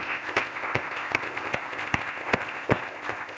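A congregation clapping in praise, with one man's claps close by standing out sharp and even, about two and a half a second.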